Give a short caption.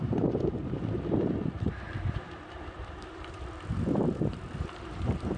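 Wind buffeting the microphone of a camera carried on a moving bicycle.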